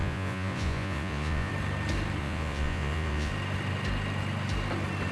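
Huina 1550 remote-control model excavator running: a steady low mechanical drone with a faint whine above it and scattered sharp clicks.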